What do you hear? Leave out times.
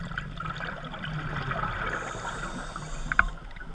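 Scuba diver breathing through a regulator underwater.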